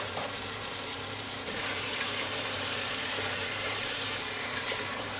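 Beef sizzling in oil in a pot as it is sautéed with ginger and garlic paste: a steady frying hiss that grows a little louder about one and a half seconds in. There is one light knock near the start.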